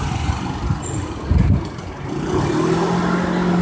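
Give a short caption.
A motor vehicle driving past.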